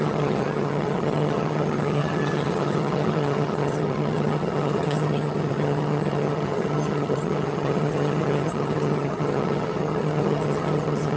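Steady drone of an Airbus A320 cabin in flight: engine and airflow noise with a constant hum, broken only by a couple of faint clicks near the middle.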